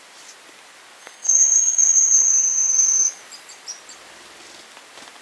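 Hazel grouse call: one long, thin, high whistle lasting nearly two seconds, falling slightly at the end, followed about a second later by a few short high notes.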